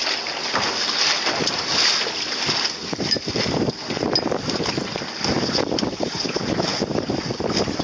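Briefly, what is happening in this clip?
Wind buffeting the microphone over water splashing and sloshing against a small boat's hull, swelling and easing in gusts.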